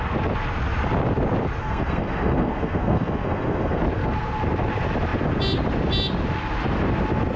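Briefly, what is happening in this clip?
Wind rushing over the microphone and a steady road and traffic rumble while riding a Kaabo Mantis electric scooter at speed, with a faint steady whine underneath.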